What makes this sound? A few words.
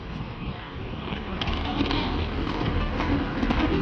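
forklift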